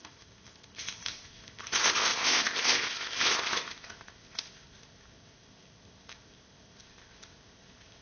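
Clear plastic packaging crinkling for about three seconds as it is handled, loudest in the middle, followed by a few faint light clicks.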